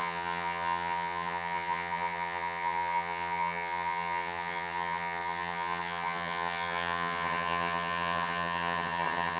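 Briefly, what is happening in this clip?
Toyan L400 miniature inline four-cylinder model engine running steadily at a constant speed, a fast, even buzz.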